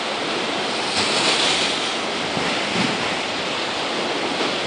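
Steady rushing and splashing of water on a flooded street, swelling briefly about a second in.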